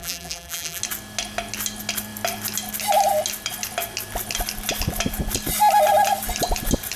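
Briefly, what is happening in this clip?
A palette knife scraping and tapping oil paint onto a canvas: many small clicks and scrapes over a steady low hum.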